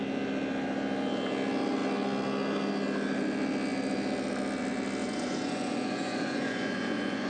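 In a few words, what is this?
thickness planer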